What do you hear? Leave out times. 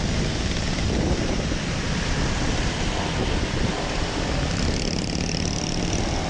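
Motorcycle engines running at riding pace: big Harley-Davidson V-twin touring bikes just ahead and the rider's own Keeway V250 V-twin.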